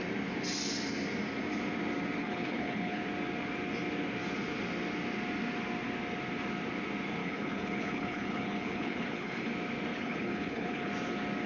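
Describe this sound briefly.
Automatic car wash running: a steady rush of water spray and machinery under a constant steady whine.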